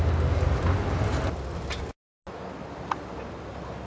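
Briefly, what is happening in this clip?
Outdoor rumble of wind on the microphone, with light clicks and rattles from two bicycles riding past.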